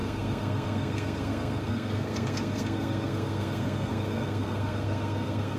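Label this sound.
wrench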